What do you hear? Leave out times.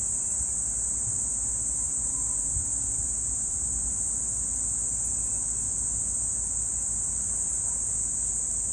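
Steady, high-pitched chorus of insects trilling without a break.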